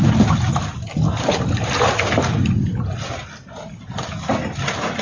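Sea water sloshing and splashing against a small wooden outrigger boat, with irregular knocks and rustling as a fisherman handles line and fish on the boat's planks.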